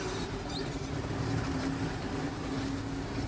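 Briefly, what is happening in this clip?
Engine of an off-road vehicle running steadily as it drives along a rough dirt track, heard from inside the cab.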